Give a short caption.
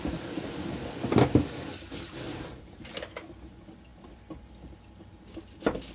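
Kitchen knife and small onions being peeled and handled on a cutting board over a stainless steel sink drainboard: scattered light clicks and knocks.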